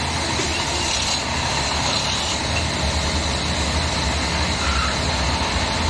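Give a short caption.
Wood lathe running with a steady low hum while a turning tool cuts the spinning wood.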